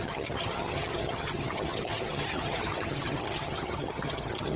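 Lakeside beach ambience: small waves lapping against a concrete shore, with wind on the microphone. A single sharp knock about two seconds in.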